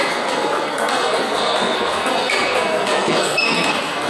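Table tennis hall between points: scattered sharp clicks of celluloid/plastic balls from play at nearby tables, a few short high squeaks of shoes on the rubber sports floor, and low background chatter in a large echoing hall.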